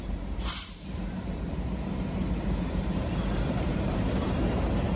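Twin ALCO WDM-3D diesel locomotives running past at the head of a passenger train, their engines a steady low rumble that grows louder as they draw level. A short hiss about half a second in.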